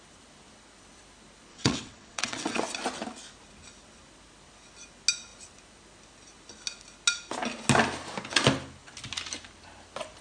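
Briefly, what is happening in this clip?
Glass tableware being unpacked by hand: glass pieces knocking and being set down on a table, among the rustle and scrape of a cardboard box and corrugated cardboard packing inserts. There are a few sharper knocks.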